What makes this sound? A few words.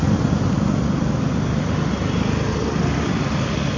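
vehicle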